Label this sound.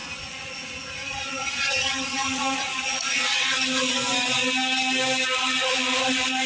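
drone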